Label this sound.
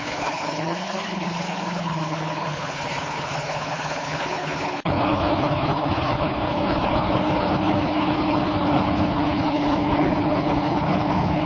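tractor engine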